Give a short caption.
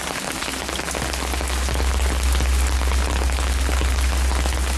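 Steady rain falling and spattering on wet stone steps and paving, an even hiss of many drops.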